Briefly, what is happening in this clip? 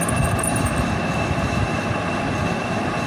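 Steady background hum with a faint, steady high-pitched whine running through it, and no distinct event.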